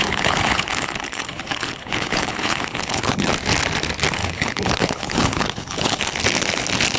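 Handling noise of a phone held close to the microphone: irregular rustling with scattered light clicks and taps as it is moved about.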